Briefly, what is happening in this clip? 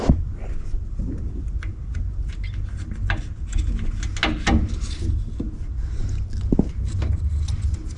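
Hand-handling noise of small scattered clicks, scrapes and rustles as a replacement hot-water NTC temperature sensor is fed and threaded by hand into its brass pipe fitting.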